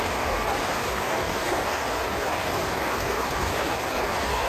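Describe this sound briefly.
Shallow stream flowing over rocks: a steady wash of running water.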